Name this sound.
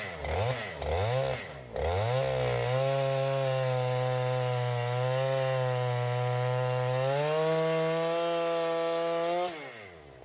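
chainsaw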